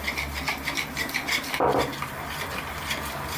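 Wire whisk beating eggs in a plastic bowl: quick, repeated scraping and ticking of the wires against the bowl, with one louder knock a little past halfway.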